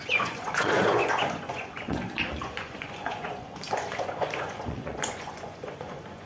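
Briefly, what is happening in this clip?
Ducklings paddling and dabbling in a plastic basin of water.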